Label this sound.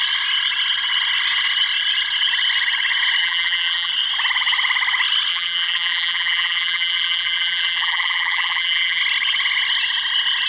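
frogs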